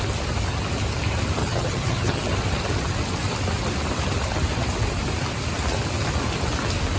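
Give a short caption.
Steady rain falling on garden plants and pavement, an even hiss with a low rumble underneath.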